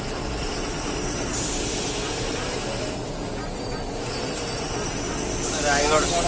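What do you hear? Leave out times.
Steady engine and road rumble of a truck driving along a highway.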